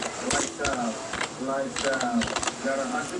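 Typing on a computer keyboard: irregular sharp key clicks, a few a second, over faint background voices.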